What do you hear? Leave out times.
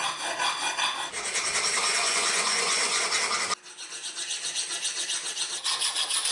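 Sandpaper rubbed by hand, fast and back and forth, over the steel of a rusty axe head, heard in a run of short clips.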